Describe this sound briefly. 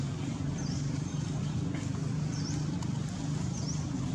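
Outdoor ambience.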